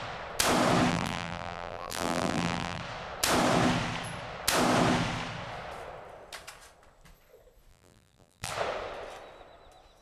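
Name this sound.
rifle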